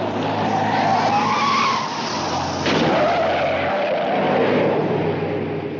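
Car tires squealing in a skid, with road and engine noise, from a film's chase soundtrack. The wavering squeal rises and falls, grows louder again about two and a half seconds in, and fades near the end.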